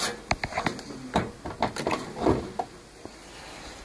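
A string of light clicks and knocks from a mains plug being pushed into a socket and handled, the loudest about two and a half seconds in. The 60 W test bulb wired in place of the blown fuse gives no buzz or hum.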